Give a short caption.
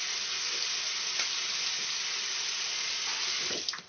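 Bathroom tap running into a sink.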